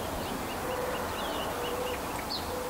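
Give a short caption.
Gambel's quail chicks peeping.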